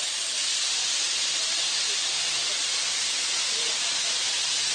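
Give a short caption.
Steam locomotive blowing off steam: a steady hiss that holds at one level, with no exhaust beats.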